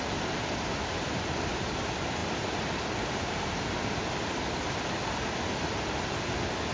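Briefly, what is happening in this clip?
Small creek cascading in white water over rocks: a steady, unbroken rush of water.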